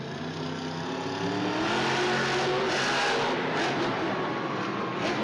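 Monster truck engine revving hard, its pitch climbing as the truck accelerates, over a dense roar of arena noise. Two sharp bangs cut through about three and a half and five seconds in.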